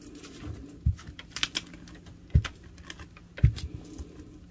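Glue stick rubbed along the edge of a paper envelope, with the paper handled: a scatter of light scrapes, taps and clicks at an uneven pace.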